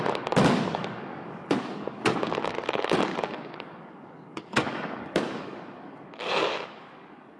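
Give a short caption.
Aerial fireworks shells bursting overhead in a steady barrage: about ten sharp bangs, each trailing off in a rumbling echo.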